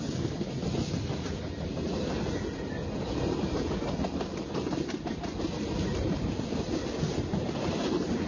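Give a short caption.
Freight cars of a manifest freight train rolling past close by, wheels clacking on the rails in a steady rhythm.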